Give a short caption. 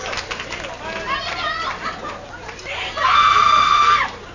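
Concert audience calling out between songs.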